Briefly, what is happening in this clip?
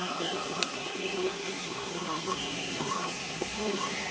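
Markforged 3D printer at work: its stepper motors whine in short steady tones that jump from pitch to pitch as the print head moves, over a steady hiss.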